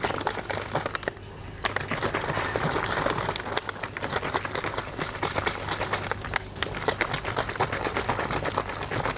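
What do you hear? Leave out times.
A plastic bottle of raw egg, sugar and drinking yogurt being shaken by hand, the liquid sloshing and rattling fast inside, with a few brief pauses. The shaking dissolves the sugar into the mixture.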